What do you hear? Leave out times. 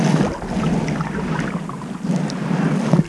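Kayak paddling on calm water: the paddle blades dip and pull through the water in repeated strokes, with irregular short splashes and knocks and a steady rush of wind on the microphone.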